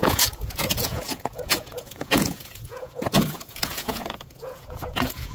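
Footsteps crunching over dry twigs and stony ground, with irregular sharp cracks and scrapes from a dry dead branch being carried for firewood.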